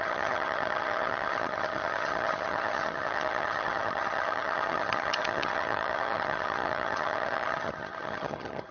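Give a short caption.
Fire truck's engine and bumper-mounted pump running steadily under load, supplying a hose line that is spraying water, with a few brief dips in the sound.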